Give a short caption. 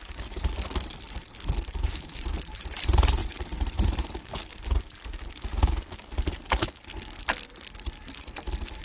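Mountain bike ridden fast over a dirt and dry-leaf forest trail: tyres crackling over leaf litter and the bike clattering and rattling over bumps in a constant run of irregular knocks, over a low rumble that swells and fades.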